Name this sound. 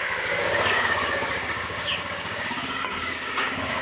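motorcycle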